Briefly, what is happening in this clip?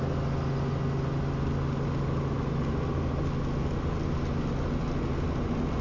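Helicopter engine and main rotor running steadily on the ground before takeoff, heard from inside the cabin as a loud, unchanging hum.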